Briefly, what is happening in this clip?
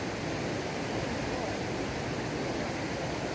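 Steady rushing of a river: an even, unbroken wash of flowing water.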